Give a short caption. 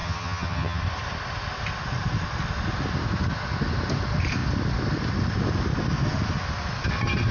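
Fire engine running steadily close by.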